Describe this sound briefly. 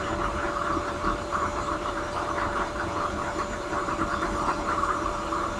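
A drill press spinning a sanding drum, its motor running with a steady hum, while a wooden tobacco-pipe blank is pressed against the drum and sanded, giving a continuous rough rasp.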